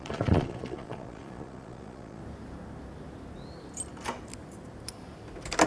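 A few dull knocks, then a quiet stretch, then a short high squeak and several light clicks from a wooden door being handled from outside.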